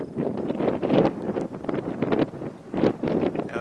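Gusty wind buffeting the microphone, a rough rushing noise that swells and drops every second or so.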